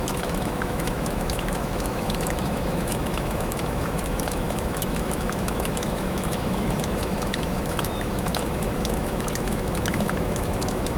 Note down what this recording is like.
water dripping from a rock, gushing of the wupper river, the city, the country & me: april 26, 2013